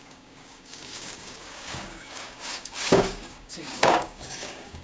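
Cardboard box flaps and packing material being handled: a low rustling and scraping, with two sharp scraping knocks about three and four seconds in.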